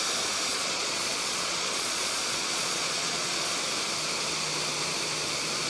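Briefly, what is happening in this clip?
Small waterfall pouring into a pond: a steady, even rush of falling water.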